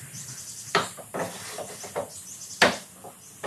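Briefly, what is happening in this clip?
Wooden knocks and taps as a loose wooden piece is set and shifted by hand inside a table's drawer opening.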